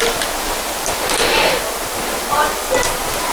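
Three faint, sharp small clicks, spread a second or so apart, from handling the reball stencil and its Kapton tape as it is positioned over the chip.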